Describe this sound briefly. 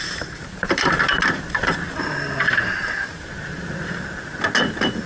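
Sharp clicks and knocks from fishing gear being handled aboard a small boat.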